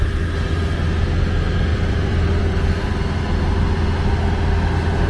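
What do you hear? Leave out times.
Vehicle engine running steadily at idle, a constant low hum over town street noise.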